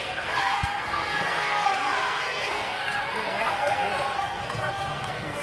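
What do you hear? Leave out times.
A crowd of spectators talking and calling out in a gymnasium during a basketball game, with a basketball bouncing on the hardwood court now and then.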